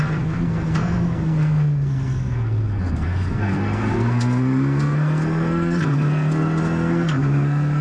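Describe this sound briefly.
Renault Clio Rally5's turbocharged 1.3-litre four-cylinder engine at full effort, heard from inside the cockpit.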